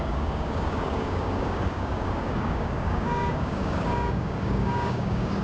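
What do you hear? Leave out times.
Steady road traffic noise from cars passing and idling, with short high beeps now and then.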